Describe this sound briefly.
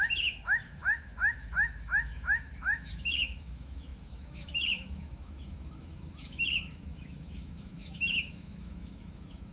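Bird calls.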